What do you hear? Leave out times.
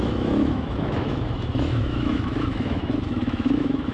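Husqvarna FE 350 enduro bike's single-cylinder four-stroke engine ridden hard, the throttle opening and closing constantly so the engine note keeps rising and falling, with a few brief drops as it comes off the gas. Short knocks and clatter from the bike over rough ground run through it.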